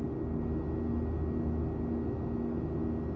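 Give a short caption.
Boeing 737-800 cabin noise during the climb after takeoff: the CFM56-7B jet engines drone steadily at climb power behind a constant airflow rush.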